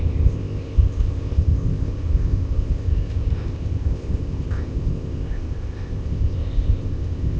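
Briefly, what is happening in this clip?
Wind buffeting a bicycle-mounted camera's microphone while riding, a steady low rumble.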